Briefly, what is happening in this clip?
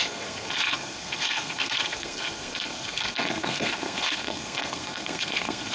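Young pigeon repeatedly pecking and biting at a hand: a faint, irregular run of quick beak taps and scuffling rustles.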